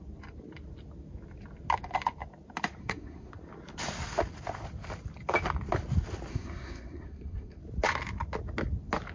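Close handling sounds: a few sharp clicks, then several short stretches of crinkling and rustling, like plastic being handled, with more clicks between them.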